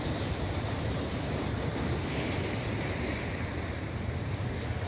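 Steady wind buffeting the microphone, a low rumble over the wash of sea water in a harbour.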